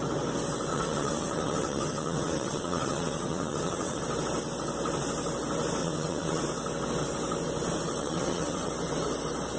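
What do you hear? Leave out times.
Crawler-mounted anchor drilling rig running steadily while drilling with casing and rods, its engine and hydraulics making a continuous dense machine noise.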